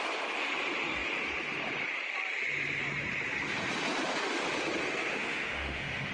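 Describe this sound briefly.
Waves washing onto a sandy beach, a steady hiss of surf.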